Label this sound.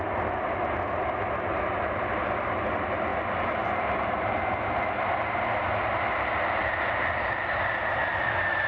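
jet engine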